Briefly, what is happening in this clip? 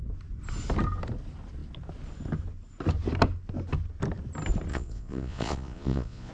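Low, steady rumble of a Hobie sea kayak's pedal foot drive, broken by irregular knocks and clicks.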